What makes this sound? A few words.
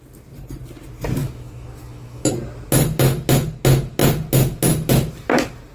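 hammer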